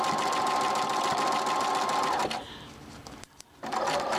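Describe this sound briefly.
Electric sewing machine stitching steadily through a twisted, taped length of ribbon.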